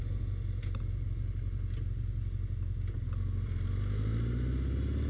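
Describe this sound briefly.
1980 Honda CB900 Custom's 902 cc inline-four on its quiet stock exhaust, heard from the saddle over wind noise. It runs at low steady revs.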